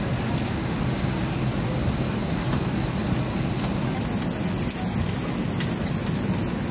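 Steady low rumble and rush of air inside a parked Airbus A320-200 cabin during boarding, with a few faint clicks.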